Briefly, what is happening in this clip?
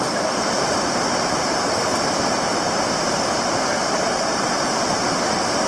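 Steady, even rushing of ocean surf washing on a beach, with no change in level.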